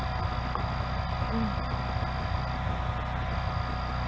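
A steady low mechanical hum, with a single sharp click about three-quarters of a second in.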